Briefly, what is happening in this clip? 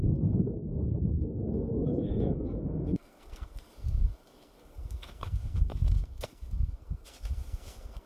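Low, fluctuating rumble of wind and handling noise on the camera microphone while walking across snow.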